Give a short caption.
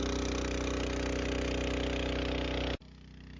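Small petrol engine of a portable water pump running steadily while pumping water for irrigation.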